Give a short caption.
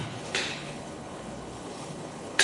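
Irregular knocks, thuds and clicks of objects being handled and set down on a hard floor.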